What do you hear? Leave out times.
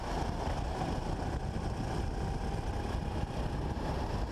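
Racing kart engine running at speed, its pitch drifting slightly up and down through the corners, heard under heavy rushing wind noise on a helmet-mounted camera.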